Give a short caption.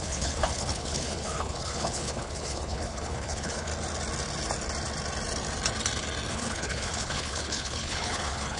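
A steady low machine hum, with a few sharp clicks or taps scattered through it.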